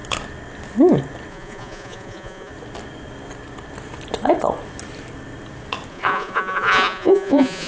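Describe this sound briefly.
A person eating toasted, salted pumpkin seeds (pepitas).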